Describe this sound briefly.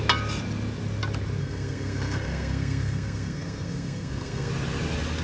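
Metal ladle stirring and scraping in a metal wok of fried pomfret in simmering balado chilli sauce: scattered clinks and scrapes of metal on metal.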